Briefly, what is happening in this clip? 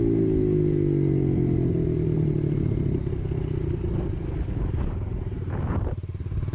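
Dirt bike engine running under way.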